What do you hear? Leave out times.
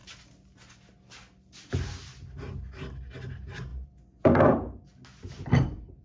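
Freshly sharpened drawknife shaving eastern red cedar.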